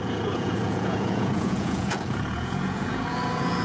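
Off-road 4x4 engine running steadily under load in the mud. There is a sharp click about two seconds in, and a high whine rises in pitch near the end.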